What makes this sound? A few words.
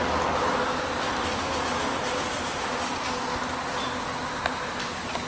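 machine hum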